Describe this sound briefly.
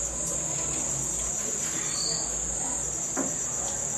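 Steady high-pitched chorus of crickets.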